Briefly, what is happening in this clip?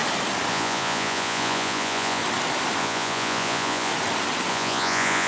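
Fast water rushing through a breach in an earthen bank, a steady, even rush.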